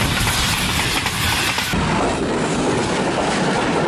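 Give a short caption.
Passenger train coaches rushing past at speed close by: a loud, steady rush of wheels on rail with a clickety-clack over the rail joints.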